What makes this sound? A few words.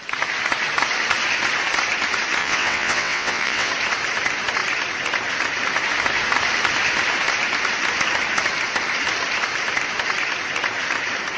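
applause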